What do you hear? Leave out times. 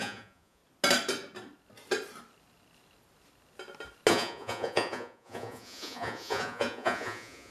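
Kitchen dishes and cutlery being handled: a run of clatters, knocks and clinks of crockery and utensils as someone rummages through them.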